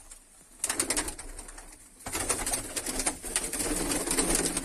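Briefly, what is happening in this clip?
Domestic pigeons cooing in a small loft.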